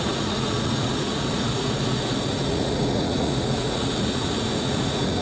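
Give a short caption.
BD-5J microjet's small Microturbo turbojet running steadily at taxi power, a constant jet whine and rush heard from a camera mounted on the airframe.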